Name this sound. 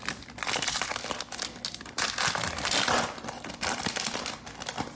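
card pack wrapper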